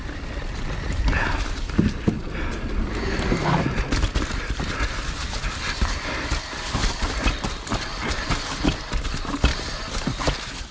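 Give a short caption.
Skis sliding and scraping over packed snow on a downhill run, with wind buffeting the microphone.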